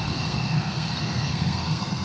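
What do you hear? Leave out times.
Jet engines of a Philippine Airlines airliner running at low, steady power on the runway ahead of takeoff: a steady high whine over a dull rumble.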